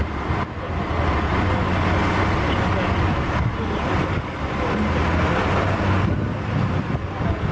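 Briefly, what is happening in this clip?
Diesel engine of a truck-mounted boom crane running steadily during a lift.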